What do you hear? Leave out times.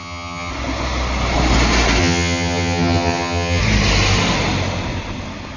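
ÖBB class 5022 Desiro diesel multiple unit passing close by: a low diesel engine hum builds up.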